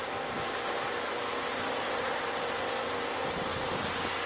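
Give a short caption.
Electric RC helicopter (Ikarus Eco 8 under a JetRanger scale body) in flight: a steady motor and gear whine over rotor noise, with gusty wind buffeting the microphone.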